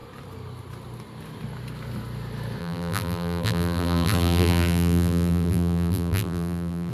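A motor vehicle passing close by: its low engine sound swells to a peak about four and a half seconds in, then fades. A few sharp clicks sound around the loudest part.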